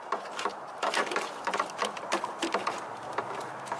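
Microfiber cloth wiping the soapy, wet painted body panel around a Jeep Wrangler's tail-light opening: a run of short, irregular squeaks and scuffs in quick groups, one per wiping stroke.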